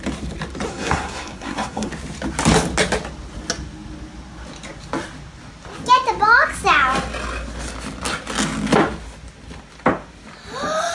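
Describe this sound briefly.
A cardboard toy box being opened by hand: irregular knocks, thumps and scrapes of cardboard as flaps are pulled and the box is shifted on a desk.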